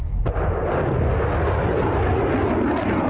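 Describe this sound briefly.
Missile launch: a rocket motor firing.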